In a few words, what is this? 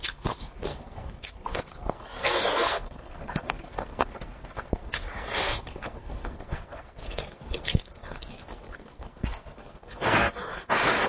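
eating noodles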